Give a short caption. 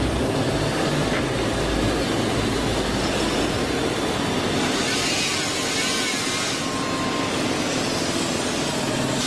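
Fendt 936 Vario tractor's six-cylinder diesel engine running steadily under load with a Veenhuis slurry tanker, along with the tanker's machinery noise.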